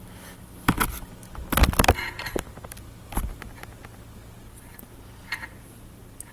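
Handling noise: a handful of sharp knocks and clicks as a tub of small sausages is handled and moved around, the loudest in the first half, fainter ticks later, over a low steady hum.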